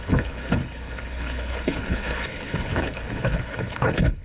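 Rain and outside noise coming through an open car door, with several knocks and rustles as a person climbs into the driver's seat. The car door shuts with a loud thud about four seconds in, and the outside noise drops away.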